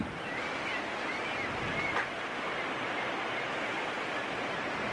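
Steady rush of river water pouring from outflows and running over a shallow, rocky riverbed, with a few short bird calls in the first two seconds and a brief knock about two seconds in.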